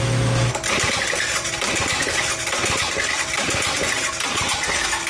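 Tecumseh HS40 two-stroke engine on a vintage Powell Challenger mini bike being pull-started: the recoil starter cranks it over with a rapid clatter, but the engine does not fire. A steady hum cuts off just under a second in.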